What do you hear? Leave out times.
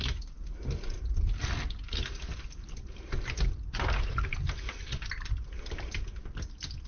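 Freshly caught octopuses being handled in a stainless steel kitchen sink: irregular wet knocks and clatter against the metal.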